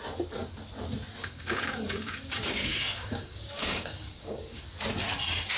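Hard plastic items handled on a shelf: a clear plastic organizer is shifted and a red plastic jelly-bean mold is picked up. Irregular light knocks and clatters, the sharpest about three and a half and five and a half seconds in, over a steady low background hum.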